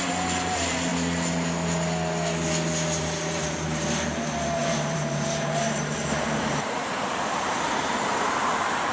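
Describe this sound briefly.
Twin-engine turboprop airliner climbing overhead after takeoff.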